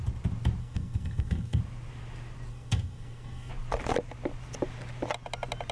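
Typing on the HP Pavilion 14 Chromebook's keyboard: irregular key clicks, with a quick run of keystrokes near the end.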